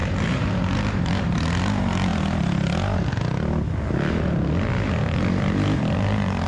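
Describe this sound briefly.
Racing ATV engines revving up and down again and again under load as the quads climb a steep dirt hill, loud throughout.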